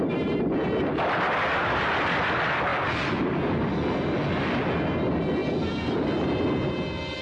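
A long string of firecrackers going off in a continuous dense crackle, easing off near the end.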